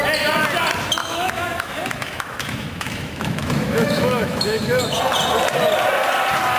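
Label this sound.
basketball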